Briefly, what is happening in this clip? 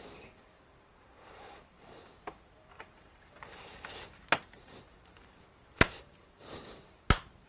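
Plastic bottom cover of a Gigabyte Aero 15 laptop clicking and snapping as it is pressed down and handled.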